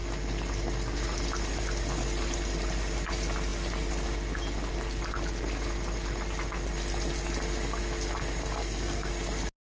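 Pot of pumpkin soup simmering on the stove: small bubbles popping now and then over a low steady hum. The sound cuts off abruptly near the end.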